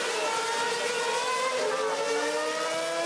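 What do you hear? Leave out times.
Several Formula 1 cars' 2.4-litre V8 engines accelerating at a distance, their overlapping pitches rising slowly over a steady background rush.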